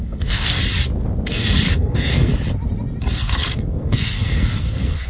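Sheep bleating over a steady low rumble, with scratchy rubbing noises that come and go about once or twice a second.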